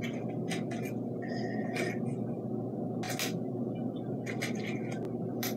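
Small metal stud earrings being pulled off a cardboard earring card and set down on a table: scattered short clicks and scratches, about eight in all, over steady low background noise.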